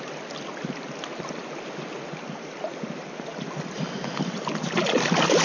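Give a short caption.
River current flowing, with irregular splashes as a hooked brown trout thrashes at the surface.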